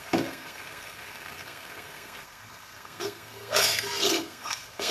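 Chilli sambal sizzling gently in a wok, with a short knock just under half a second in. From about three seconds in, a steel spatula scrapes and stirs it around the wok in several loud strokes.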